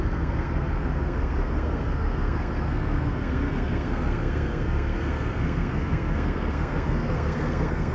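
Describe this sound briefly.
River passenger ferry's engine running steadily, a low drone with a steady hum beneath it.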